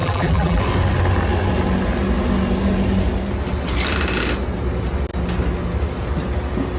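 HO scale model train, a diesel pulling coal hopper cars, rolling along the track in a low steady rumble with a faint motor hum. A brief hiss comes about four seconds in.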